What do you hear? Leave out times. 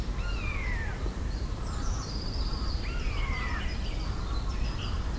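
Woodland birdsong.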